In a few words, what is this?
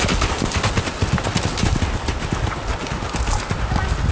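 horse hooves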